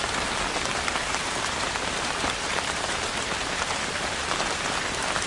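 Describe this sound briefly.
Waterfall splashing into a pool: a steady, even rush of falling water with fine spattering.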